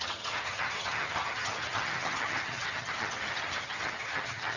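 Audience applauding, many hands clapping at once; it breaks out suddenly and holds steady.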